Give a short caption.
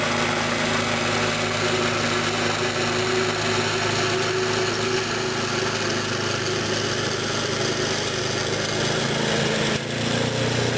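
Gas-engine walk-behind snowblower running steadily while clearing snow.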